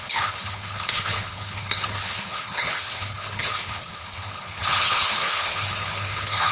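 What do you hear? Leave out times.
Vegetables and sauce sizzling in a stainless steel wok while a metal spatula stirs them, with frequent clicks and scrapes of the spatula against the pan over a low steady hum.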